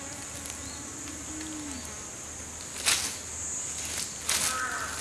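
Insects droning steadily at a high pitch, with two brief louder noises about three and four and a half seconds in.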